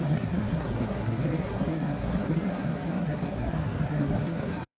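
Steady low background hum, cutting to dead silence for about half a second near the end.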